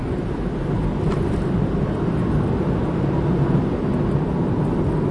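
Steady road and engine noise of a car driving on city streets, heard from inside the cabin: an even low rumble with no sudden events.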